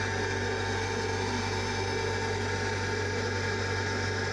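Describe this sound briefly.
Electric potter's wheel motor running with a steady hum.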